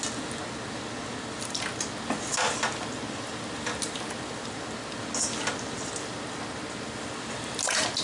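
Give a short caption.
Pieces of raw beef being set by hand into water in a pressure cooker pot: scattered small splashes and drips.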